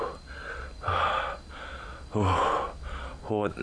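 A man breathing hard, with heavy gasping breaths between short breathy "oh" exclamations: he is out of breath from climbing a steep mountain trail.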